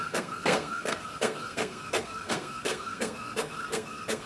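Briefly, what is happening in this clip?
Epson WorkForce Pro WF-4820 inkjet printer printing a document.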